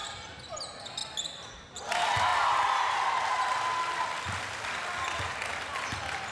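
Game sound from a basketball game in a gym: a basketball bouncing on the hardwood with sharp squeaks and clicks from the court. About two seconds in, crowd noise from the stands rises suddenly and carries on under further ball bounces.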